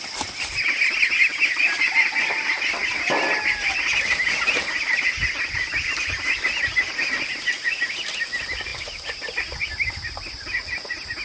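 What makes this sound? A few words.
insects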